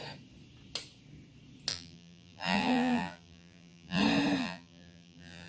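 A woman breathing out hard through an open mouth, two long, breathy, voiced exhales a second or so apart, from the burn of very spicy fire noodles. Two sharp clicks come before them.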